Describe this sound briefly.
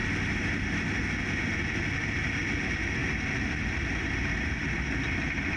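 Factory stock dirt-track race car's engine running hard at racing speed, a loud, steady drone, heard close from a camera mounted on the car.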